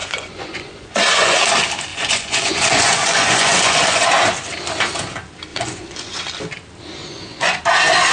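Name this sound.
spatula scraping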